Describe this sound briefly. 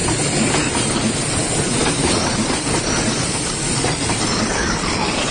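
Diesel-electric locomotive hauling a passenger train toward the listener.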